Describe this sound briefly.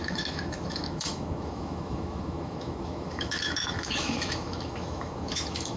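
Metal drinking straw clinking and scraping against a cup in a few separate clinks.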